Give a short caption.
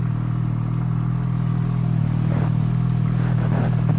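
Snowmobile engine idling steadily.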